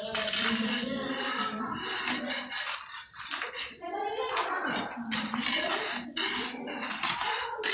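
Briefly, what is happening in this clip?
Hand trowel scraping and tapping along a moulding form bedded with sand, giving repeated gritty scrapes and metallic clinks as the sand face is levelled.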